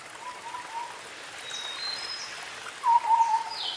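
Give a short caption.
White-browed scimitar babbler singing.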